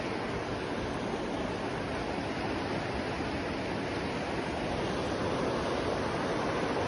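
River water rushing over rocks in a fast, shallow stretch: a steady, even rushing noise.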